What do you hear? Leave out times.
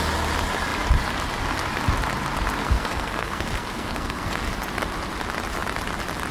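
Steady rain falling on wet pavement.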